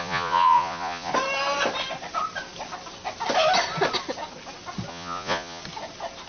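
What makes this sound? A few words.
poultry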